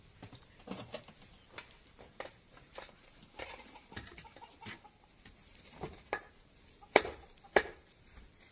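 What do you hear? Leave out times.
Chickens clucking among irregular sharp knocks and clatter.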